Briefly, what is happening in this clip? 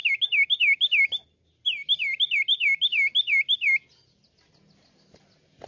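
Common iora singing: two runs of quick looping whistled notes.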